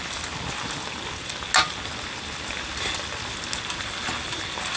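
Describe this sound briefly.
Sliced bulgogi beef sizzling in oil on an electric hot plate, stirred with chopsticks in a steady, quiet frying hiss.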